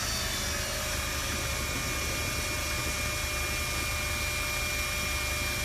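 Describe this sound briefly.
Lavatory service truck's engine running steadily with a low rumble.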